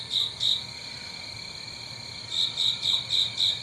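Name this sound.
cricket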